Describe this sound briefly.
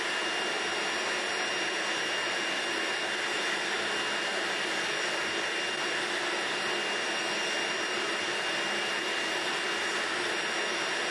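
Propane foundry furnace burner running: a steady rushing noise with faint steady high tones in it.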